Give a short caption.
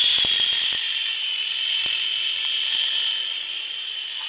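A small electric coaxial RC helicopter's rotors and motors give a steady high whine that wavers in pitch as it flies.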